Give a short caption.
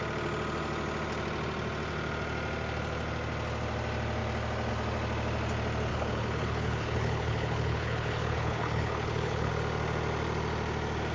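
New Holland TN75DA tractor's four-cylinder diesel engine idling steadily.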